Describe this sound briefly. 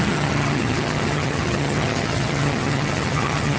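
Steady rain falling on a rooftop garden's leaves and surfaces, an even hiss.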